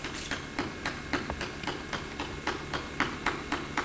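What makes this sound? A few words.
tapping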